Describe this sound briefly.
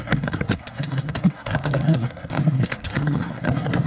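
Footfalls and knocking handling noise from a handheld camera carried along a sidewalk at a brisk pace.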